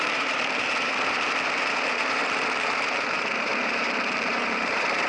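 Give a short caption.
KTM 1050 Adventure's V-twin engine running on the move, its pitch rising and falling, under a steady rush of wind and road noise on a low-mounted action camera.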